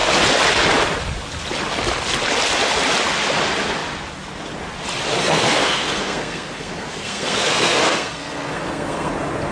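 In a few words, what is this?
sea waves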